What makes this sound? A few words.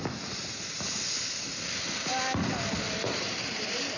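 firework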